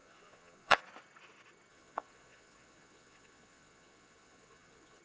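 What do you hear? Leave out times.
Two sharp clicks while hands pull a fish free of a tangled net snagged on a twig.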